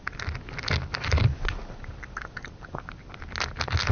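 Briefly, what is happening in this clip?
A cat crunching and chewing dry kibble, close-miked.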